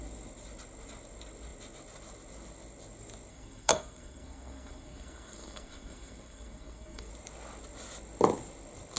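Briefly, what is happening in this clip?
Scattered light clinks and knocks of small hard objects being handled on a craft table.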